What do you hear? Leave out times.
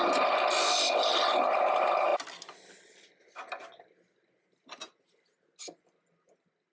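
Wood lathe spinning a lacewood bowl while a turning tool cuts across its face, a steady rasping hiss of steel shearing wood.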